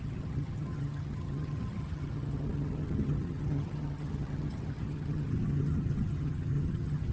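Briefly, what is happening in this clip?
Thunder rumbling over steady light rain.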